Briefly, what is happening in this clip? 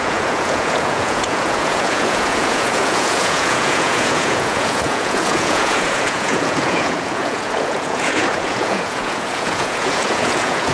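River rapids rushing and churning around a canoe running downstream through whitewater. It is a loud, steady rush with a few brief sharper splashes.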